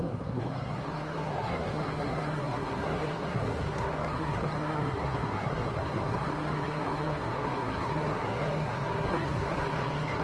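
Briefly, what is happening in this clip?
Mack E7 12.0-litre inline-six turbo diesel of a 1995 Mack RD690S mixer truck running as the truck drives slowly.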